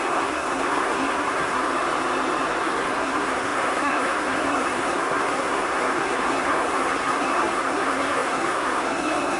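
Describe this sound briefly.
Electric heat gun running steadily, its fan blowing hot air onto wax-coated canvas. The sound is an even rush of air and motor with no change in level.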